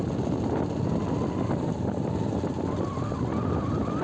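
Wind rumbling on the microphone over a steady engine drone, with a faint whine that starts about a second in and rises slightly in pitch in the second half.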